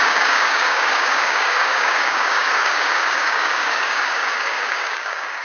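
A large congregation applauding, a steady clatter of many hands that dies away near the end.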